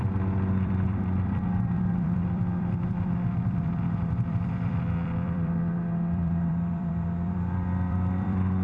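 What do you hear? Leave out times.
Sea-Doo personal watercraft engine running steadily under way, a constant loud drone whose pitch dips and rises slightly a few times.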